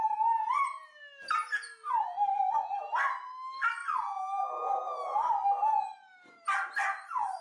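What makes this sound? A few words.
dog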